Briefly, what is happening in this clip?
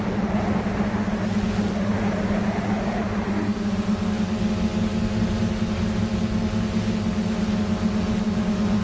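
Multirotor drone's motors and propellers, heard through its onboard camera: a steady hum.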